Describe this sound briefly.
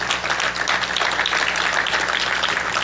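Audience applauding, faint and steady, with a low hum underneath.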